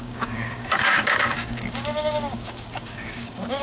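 A Boer goat bleating twice, each call a short rise and fall in pitch. A brief rustling noise comes about a second in.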